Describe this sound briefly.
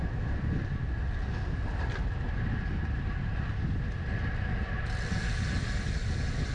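Steady low wind rumble on the microphone of a camera riding along on a bicycle, with motor traffic passing.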